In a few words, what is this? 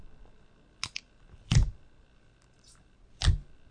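slime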